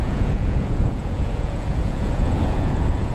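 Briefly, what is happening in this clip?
Heavy wind buffeting the microphone over the approaching grain train's diesel-electric locomotives, a pair of 81 class and a BL class, running under power.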